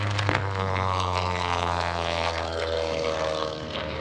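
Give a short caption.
Engine and propeller drone of a Long-EZ pusher aircraft flying past.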